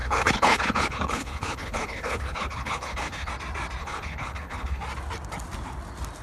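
Labrador retriever panting fast and hard, out of breath from running uphill and downhill; the panting eases toward the end.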